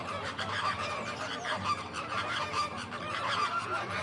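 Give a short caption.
A flock of flamingos calling, with many short goose-like honks overlapping throughout.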